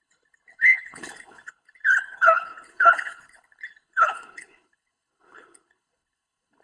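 Scent hound giving tongue while tracking a hare: five short, high-pitched barks over about four seconds, then a fainter one.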